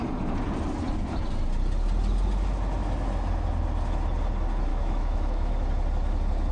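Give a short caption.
Cat C15 six-cylinder turbo diesel running just after start-up.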